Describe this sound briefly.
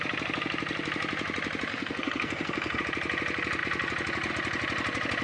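Kubota RD65 single-cylinder diesel engine of a two-wheel hand tractor running steadily under load as it works a flooded rice paddy, a rapid, even pulsing beat.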